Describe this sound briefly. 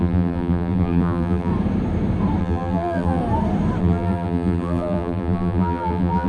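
Steady low rumble of a stationary car's engine running, heard from inside the cabin, with faint voices talking in the background.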